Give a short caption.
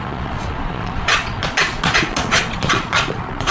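A man eating ramen noodles noisily, chewing and slurping with wet mouth smacks.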